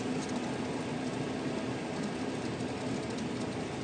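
Light single-engine airplane's engine idling, its two-blade propeller turning slowly, a steady drone heard from inside the cabin while taxiing.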